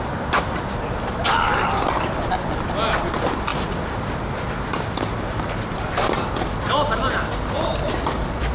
Jubilated men playing tennis in a working day morning